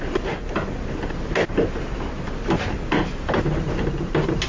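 Irregular small metallic clicks and taps, about nine, from a screwdriver and stiff 8-gauge copper ground wire against the metal terminal and bus bar of a power center as the wire is bent into place and screwed down. The sharpest click comes about one and a half seconds in.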